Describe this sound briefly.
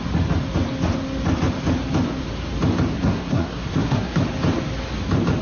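Amada turret punch press running in the shop.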